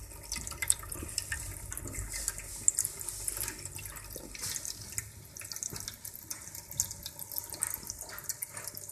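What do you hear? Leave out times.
Cat drinking fountain running: thin streams of water trickling and splashing steadily into the bowl.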